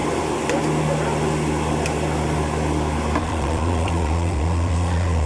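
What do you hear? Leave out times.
A steady low mechanical hum, with a few light, sharp clicks of a metal spoon against a plate and bowl during eating.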